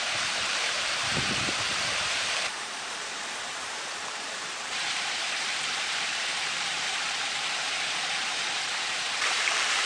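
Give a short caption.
Shallow rocky stream rushing steadily, a continuous hiss of flowing water whose loudness jumps up or down several times.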